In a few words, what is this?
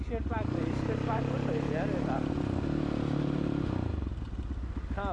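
motorcycle engine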